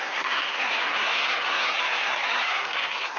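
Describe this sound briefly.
Dual-sport dirt bike riding along a dirt trail: its engine under heavy wind noise on the on-board microphone. The level swells and falls.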